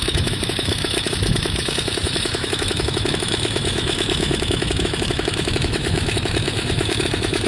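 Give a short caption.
Paramotor engine running steadily.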